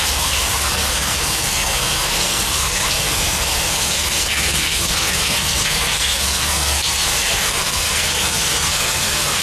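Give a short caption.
Shower spray running steadily: an even hiss of falling water.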